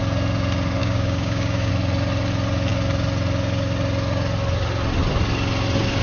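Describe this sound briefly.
Vehicle engine idling steadily, an even low hum.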